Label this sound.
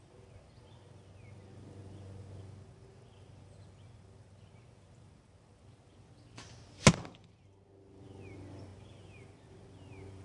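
arrow impact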